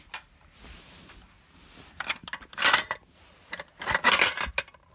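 Handling noise from the recording phone: rustling and scraping as it rubs against clothing, in two loud bursts of about a second each, with a few light clicks before them.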